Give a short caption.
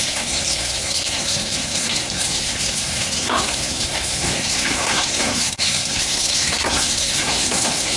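Hot oil at about 178 °C sizzling steadily around panko-breaded stuffed potato croquettes in a pot.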